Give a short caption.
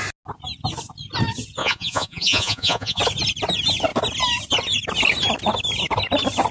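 Chickens clucking, with a steady stream of high chirping and scattered clicks and knocks.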